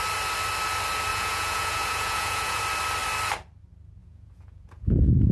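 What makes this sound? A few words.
cordless drill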